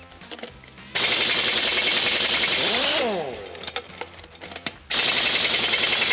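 Pneumatic impact wrench hammering lug nuts loose on a semi-truck wheel. There are two bursts of about two seconds each, and each ends in a rising-then-falling whine as the wrench spins free. Quieter clinks come between the bursts.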